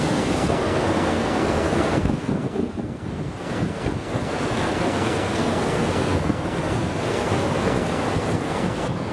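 Hurricane wind and heavy rain: a loud, steady rushing noise with wind rumbling on the microphone. It eases briefly about three seconds in, then builds again.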